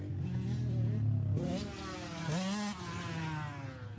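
Yamaha Raptor 700 sport quad's single-cylinder four-stroke engine idling, then revving up about one and a half seconds in as the quad pulls away, its pitch rising and then falling off near the end.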